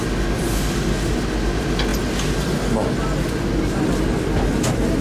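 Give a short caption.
Coach bus engine and running noise heard from inside the passenger cabin: a steady low rumble with no change in level.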